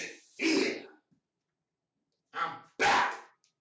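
A man imitating a dog's bark: two loud barks, a pause of about a second and a half, then two more.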